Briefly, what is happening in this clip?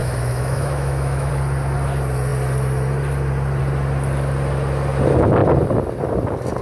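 An NT30 3-ton mini excavator's engine runs steadily while the boom and bucket are worked.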